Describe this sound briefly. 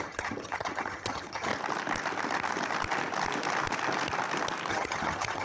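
Applause from a roomful of people clapping steadily, with sharp, close individual claps standing out above the dense clapping of the crowd.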